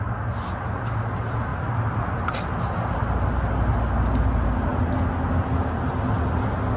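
Steady outdoor background noise with a low hum, growing slightly louder, and a faint click about two seconds in.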